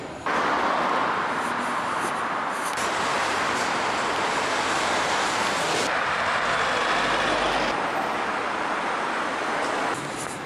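City street traffic noise: a steady rush of passing cars and buses that jumps abruptly louder about half a second in and changes character suddenly a few more times.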